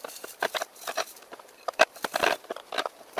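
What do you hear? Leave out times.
Paintbrush working wood protector onto wooden slats.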